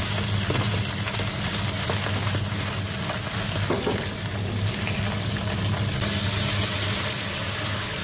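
Chicken wings sizzling in hot oil in a wok, with a metal ladle scraping against the pan twice. About six and a half seconds in, cola is poured into the hot wok and the sizzle gets louder.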